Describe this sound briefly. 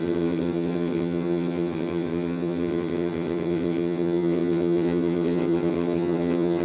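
Cabin noise inside a Boeing 737-800 taxiing: the CFM56 engines at taxi power give a steady hum with a faint whine, over the low rumble of the aircraft rolling along the taxiway.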